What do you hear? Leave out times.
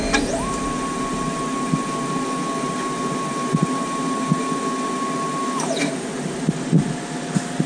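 Stepper motor driving a CNC rotary table in a test move.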